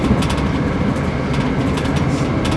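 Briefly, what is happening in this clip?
Passenger train running, heard from inside the carriage: a steady rumble with a faint whine.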